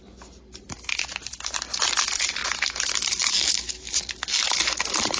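Foil wrapper of a trading card pack crinkling and tearing as it is worked open by hand. A dense run of crackles starts about a second in and is loudest around four and a half seconds in.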